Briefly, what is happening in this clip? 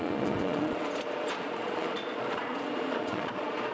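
Pak-Mor rear-loader garbage truck's hydraulics running with a steady whine as the cart tippers dump carts and refuse is crushed in the hopper, with continuous crackling and crunching. Plastic carts knock sharply now and then.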